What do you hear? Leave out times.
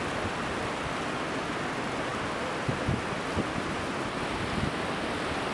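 Glacial meltwater rushing steadily over the ice.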